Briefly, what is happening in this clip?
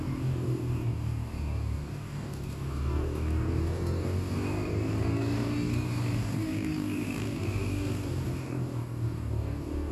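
Small pit bike engines revving up and easing off again and again.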